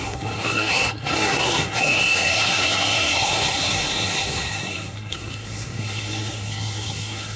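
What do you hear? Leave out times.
Electric motor and gears of a scale RC rock crawler whining as it drives through sand.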